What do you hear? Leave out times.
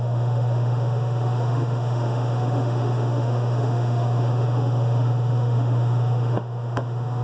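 Refrigeration fans of a walk-in flower cooler running.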